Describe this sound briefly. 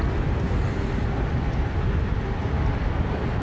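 Steady low rumble of a vehicle heard from inside, even throughout with no distinct events.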